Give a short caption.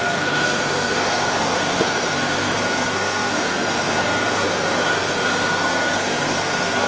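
Mashed-potato vending machine running as it dispenses hot gravy into a cup.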